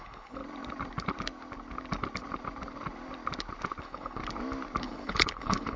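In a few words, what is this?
motorcycle engine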